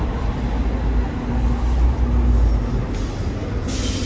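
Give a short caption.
Street traffic rumbling steadily.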